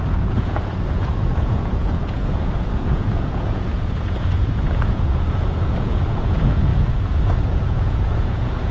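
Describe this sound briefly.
A vehicle driving along a gravel forest road: a steady low engine and tyre rumble, with wind on the microphone and a few sharp clicks from stones and gravel.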